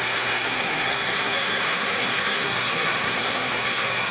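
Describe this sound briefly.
Rotary floor buffer running steadily on a hardwood floor, an even motor hum with a faint steady whine as the pad scrubs the old finish down for recoating.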